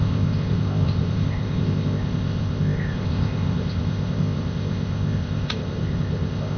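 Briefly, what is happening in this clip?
A steady low mechanical hum.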